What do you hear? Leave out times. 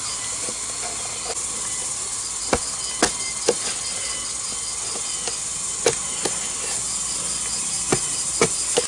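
A knife blade knocks and cuts into a watermelon's rind in a dozen or so sharp separate clicks, over a steady chirring of insects.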